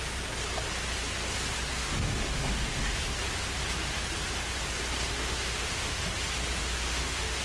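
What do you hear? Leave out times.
Glacier meltwater pouring off an ice wall and splashing onto a boat's bow and the sea below, a steady dense rush with a low rumble underneath.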